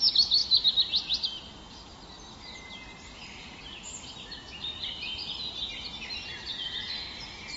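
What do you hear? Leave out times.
Small birds chirping and calling continually.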